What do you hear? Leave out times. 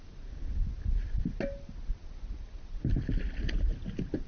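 Knocks and bumps of handling in an inflatable boat while a small pike splashes at the surface beside it.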